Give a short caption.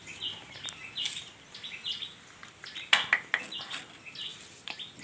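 Kitchen knife slicing red onion on a wooden chopping board.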